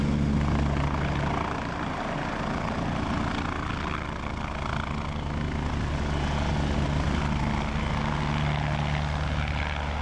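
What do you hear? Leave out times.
MBB Bo 105 helicopter running at close range, its main rotor and turbine engines giving a loud, steady sound as it hovers and flies past.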